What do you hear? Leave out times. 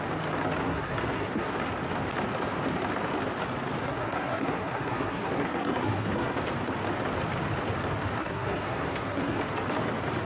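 Steady rain falling on a window pane, a constant hiss with scattered single drops ticking through it.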